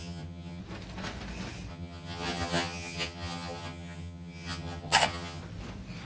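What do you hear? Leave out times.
Rustling and small knocks of close handling, over a steady low hum.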